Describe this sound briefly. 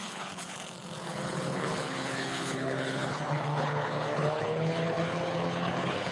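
A pack of race car engines running hard around a short oval, several engines at once.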